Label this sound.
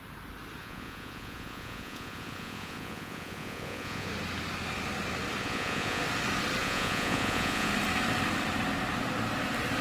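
car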